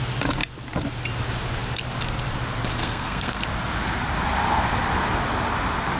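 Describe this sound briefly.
Handling noise as a camera and tripod are picked up and carried: scattered clicks and rattles over a steady background rumble.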